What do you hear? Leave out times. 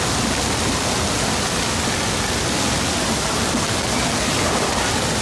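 Splash-pad water jets and overhead sprays pouring onto a wet floor: a loud, steady hiss of falling and splashing water.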